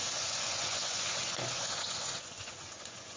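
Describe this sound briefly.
Chopped onion, garlic, ginger and green chillies sizzling in hot oil in a non-stick kadai as they are stirred with a wooden spatula.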